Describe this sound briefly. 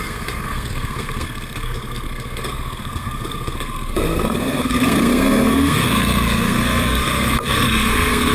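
Dirt bike engine running along a forest trail.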